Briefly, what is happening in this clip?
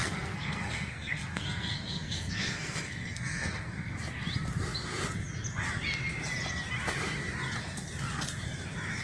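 Crows cawing again and again, with smaller birds chirping among them, over a steady low rumble.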